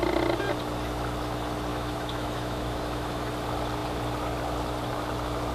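Aquarium air pump running a sponge filter: a steady buzzing hum over a faint trickle of water. The louder part of the hum drops away about a second in and comes back near the end.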